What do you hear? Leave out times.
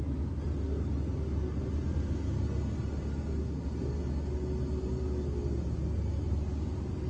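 Steady low rumble throughout.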